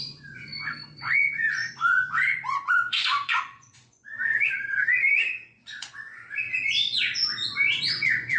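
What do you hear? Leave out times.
White-rumped shama singing: a long run of varied phrases of whistles, fast trills and sharp clicks, broken by brief pauses.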